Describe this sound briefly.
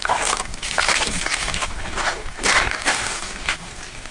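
Shallow lake water splashing and sloshing at the shoreline as a caught trout is released, in irregular bursts.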